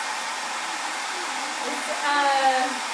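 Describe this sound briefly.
Handheld hair dryer blowing hot air steadily onto crayons glued to a canvas, melting them, with voices breaking in now and then.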